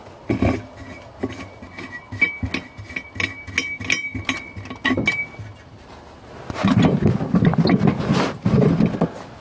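Metal clinks and knocks from parts being handled, with a thin squeak from about two to five seconds in, then a louder stretch of rustling and scraping near the end.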